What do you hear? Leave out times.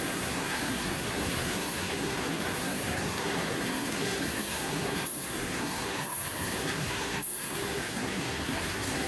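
Freight train hopper cars rolling past close by: a steady, loud rumble of steel wheels on rail, with a clack now and then as wheels cross rail joints.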